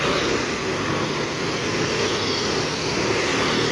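Busy street traffic, with motorcycles and cars passing close by, making a steady, fairly loud rush of engine and tyre noise.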